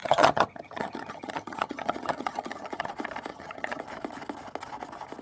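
Hard plastic knocks as a fuse puller and the underhood fuse box cover are handled, then a run of quick small plastic clicks and rattles as the cover is worked into place.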